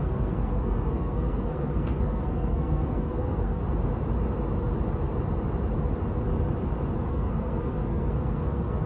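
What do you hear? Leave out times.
Steady cabin noise inside an Airbus A321 in flight: the turbofan engines and rushing air make an even, constant drone with a faint steady tone running through it.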